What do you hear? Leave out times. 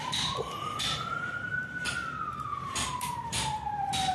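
A siren wailing slowly.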